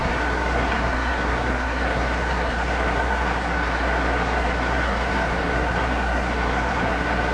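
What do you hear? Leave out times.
Vertical boring mill (vertical turret lathe) running steadily.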